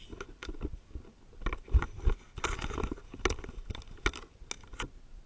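Choppy seawater sloshing and slapping around a waterproof camera at the waterline beside a rusted steel hull, a run of irregular sharp knocks and splashes as the waves jostle it.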